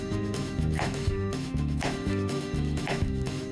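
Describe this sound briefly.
Small kitchen knife cutting cucumber on a plastic cutting board.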